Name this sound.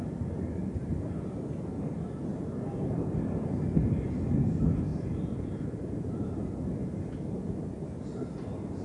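thunder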